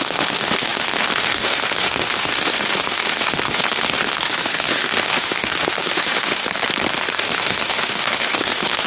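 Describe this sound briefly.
Steady rain falling on the forest leaves.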